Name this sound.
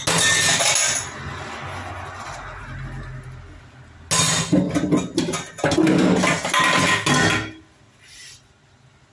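dishes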